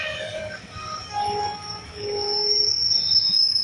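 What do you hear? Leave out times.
Freight train's covered wagons rolling past with a low rumble, their wheels squealing in steady high tones that start and stop at different pitches, one after another.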